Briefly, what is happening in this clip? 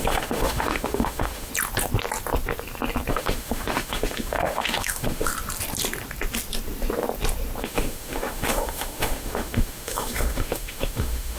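Close-miked biting and chewing of a flaky, cream-filled croissant pastry, with sharp crunches of the crisp laminated crust coming again and again.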